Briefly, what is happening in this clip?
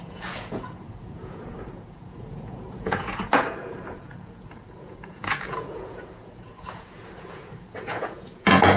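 Clear plastic stamps and an acrylic sheet being handled and pressed down on a stamping platform.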